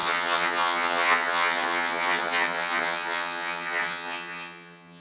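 Audience applauding, a dense patter of many hands clapping that dies away a little before the end.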